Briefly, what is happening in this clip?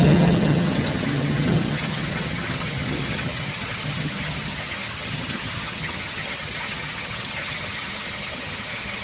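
Steady rain falling.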